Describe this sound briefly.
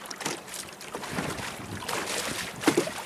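Choppy lake water lapping and slapping against a small boat's hull in irregular splashes, with wind buffeting the microphone.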